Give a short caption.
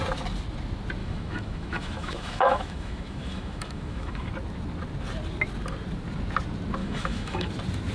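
Scattered light clicks and taps as the Rolls-Royce fuel filler flap and its hinge are handled and oiled.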